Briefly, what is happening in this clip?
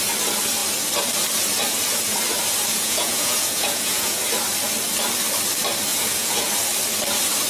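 Egg fried rice sizzling in the wok of an automatic stir-fry machine, with its mechanical spatula scraping and clicking against the pan as it turns the rice. Steady frying hiss throughout, with frequent small clicks.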